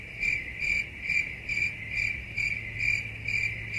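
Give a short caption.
Crickets chirping.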